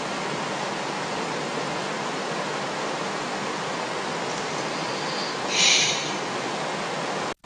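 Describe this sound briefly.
Steady hiss of the recording's background noise.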